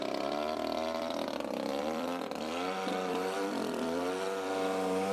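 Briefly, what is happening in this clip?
Radio-controlled aerobatic model airplane's motor and propeller running continuously, its pitch repeatedly rising and falling in long sweeps as the plane throttles up and down and passes overhead.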